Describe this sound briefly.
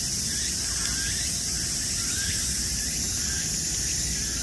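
Outdoor ambience of insects trilling steadily at a high pitch.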